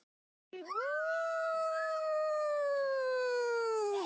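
A young child's long, loud, held vocal cry, rising at the start and then slowly falling in pitch, after a brief cut to silence.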